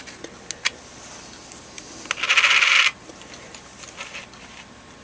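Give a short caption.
Coins being handled on a desk.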